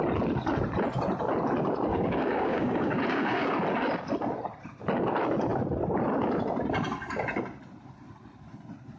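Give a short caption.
Tesmec TRS1675 trencher cutting through rock, its digging chain grinding in a loud, dense noise over the diesel engine working under load.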